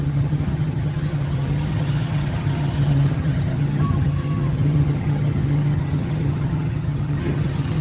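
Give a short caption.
A slow procession of motorcycles and cars passing close by, their engines running in a continuous drone.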